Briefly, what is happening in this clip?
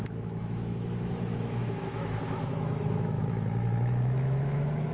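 Dodge Viper V10 running at low revs with a steady rumble as it pulls away slowly, the pitch dropping as it passes.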